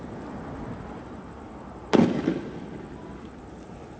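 A single loud bang from a riot-control round fired by security forces, about two seconds in, dying away in a short echo.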